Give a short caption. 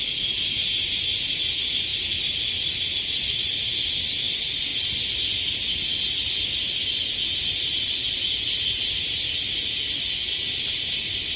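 A steady, dense, high-pitched chorus of forest insects, shrilling without a break.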